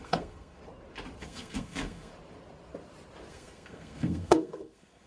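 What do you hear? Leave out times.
Irregular knocks and thumps on wood with rustling straw as goats jostle around plastic buckets in a wooden shed.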